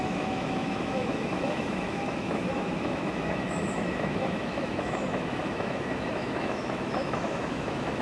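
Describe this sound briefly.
Train running along the track, a steady rumble of wheels on rail.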